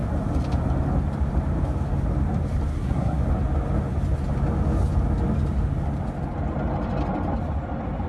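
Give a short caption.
Cabin noise from the back seat of a sheriff's patrol car on the road: a steady low rumble of engine and road noise.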